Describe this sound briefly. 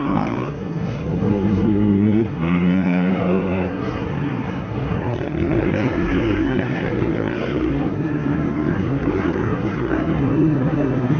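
Motocross bike engines racing around a dirt track, revving up and down as riders work through the course.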